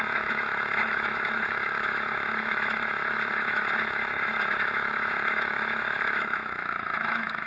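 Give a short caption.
Maytag Model 72 twin-cylinder two-stroke washing-machine engine running steadily up close on a homemade motor bicycle under way.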